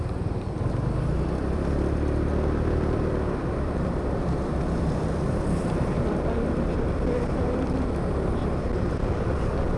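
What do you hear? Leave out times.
Motorbike engine running steadily while riding through street traffic, with the hum of other motorbikes and road noise around it.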